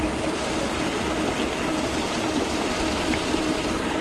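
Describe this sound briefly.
Steady machine hum over an even rushing noise, unchanging throughout.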